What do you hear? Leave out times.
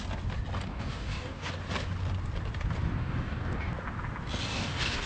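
Wind rumbling on the microphone, with scattered light clicks and taps over it.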